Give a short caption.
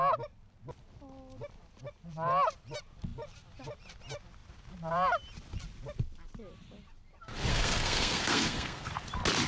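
Canada goose honking.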